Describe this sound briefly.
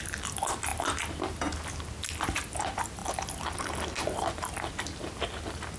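A person eating close to the microphone: chewing a mouthful of food with many short, sharp crunches and wet mouth clicks.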